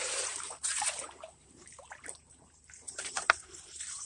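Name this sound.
water splashing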